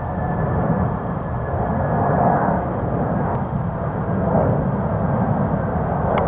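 Steady low rumbling outdoor background noise that swells and fades slowly, with a faint high-pitched whine held throughout; a click and a brief drop-out near the end.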